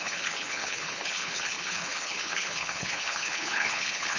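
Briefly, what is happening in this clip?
Rava-coated prawns deep-frying in hot oil.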